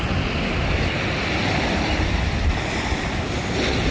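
Small waves washing in on a sandy beach, with wind rumbling on the microphone. There is one brief low bump about two-thirds of the way through.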